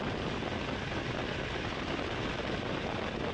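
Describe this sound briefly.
Honda Hornet 900's inline-four engine running steadily while the motorcycle is ridden, mixed with constant wind noise over the microphone.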